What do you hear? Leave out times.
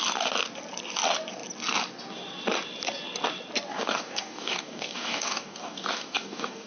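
Close-miked chewing and crunching of crisp deep-fried gobi 65 (fried cauliflower), a steady run of sharp crackles and mouth sounds.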